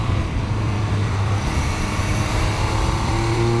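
Sports motorcycle engine pulling at fairly steady revs on the road, its pitch easing slightly and then rising a little near the end, over the rush of wind on the microphone.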